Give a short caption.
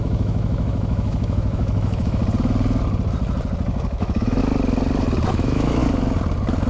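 Single-cylinder Yamaha dual-sport motorcycle engine running while riding a gravel track, its note rising and falling with the throttle.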